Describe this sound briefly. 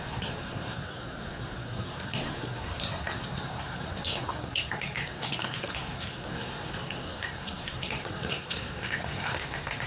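Egg-coated, spice-braised chicken pieces deep-frying in a wok of hot oil.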